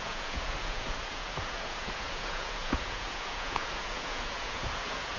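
Steady rush of a waterfall, with irregular footsteps on a dry, leaf-strewn dirt trail.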